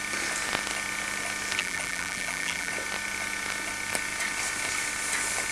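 Steady electrical hum and hiss of an old home-video tape recording, with a few faint clicks.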